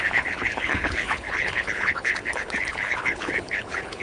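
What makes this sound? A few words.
duck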